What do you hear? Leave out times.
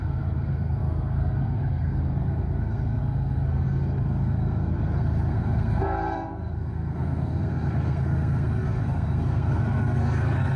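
Several BNSF diesel-electric locomotives working slowly upgrade together, their engines giving a steady, heavy low drone over the rumble of the train.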